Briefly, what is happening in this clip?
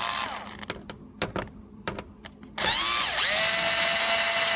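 Cordless power drill-driver backing screws out of truck dash trim.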